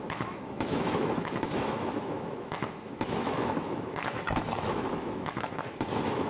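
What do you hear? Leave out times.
Fireworks display.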